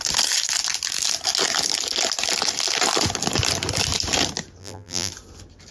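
Crackling of a trading-card pack wrapper as it is torn open and crumpled, lasting about four and a half seconds, then stopping. A few light clicks follow near the end.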